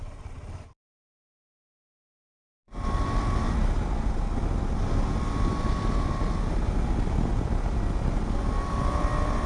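Motorcycle on the move: loud, steady rumble of road and wind noise. It drops out completely about a second in, then comes back about two seconds later.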